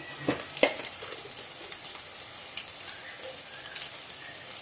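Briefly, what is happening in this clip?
Egg pieces frying in oil in an aluminium pan, a steady faint sizzle. A few sharp knocks stand out above it.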